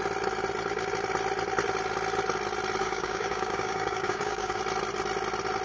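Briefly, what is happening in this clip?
1973 Chrysler 70 hp three-cylinder two-stroke outboard motor idling steadily.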